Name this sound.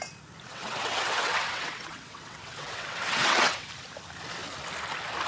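waves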